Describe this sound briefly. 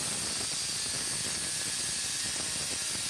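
Electric angle grinder with an abrasive cutting disc running at speed and cutting through a round steel bar, a steady loud grinding hiss.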